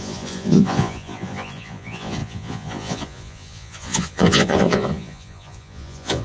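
Knocks and rattles of a netted spotted gar and the landing net against an aluminium boat deck as the fish is held down for unhooking, with a burst of loud knocks about four seconds in and a single knock about two seconds later.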